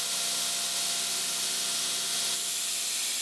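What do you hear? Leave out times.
Belt grinder running with a well-worn abrasive belt, a steel knife blank pressed against it to take the sharp edge off: a steady hiss of steel on the belt over the motor's hum.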